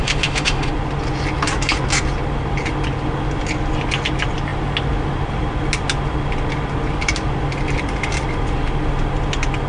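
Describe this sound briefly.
Fingernails picking and peeling protective plastic film off a plastic action figure's armour: scattered small irregular clicks and crinkles, a couple of them sharper.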